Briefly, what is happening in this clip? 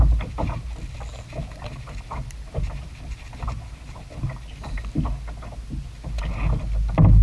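Water sloshing against a fishing kayak's hull under a steady low rumble, with several sudden louder splashes and knocks.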